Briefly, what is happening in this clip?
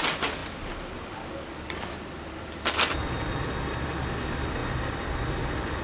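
Metal tongs clicking and clattering against a perforated steel draining rack in a few short bursts as fried hotteok are moved.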